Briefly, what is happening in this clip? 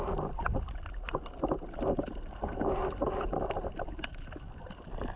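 Muffled underwater sound around a submerged action camera: water rushing and bubbling with many small crackles over a low drone.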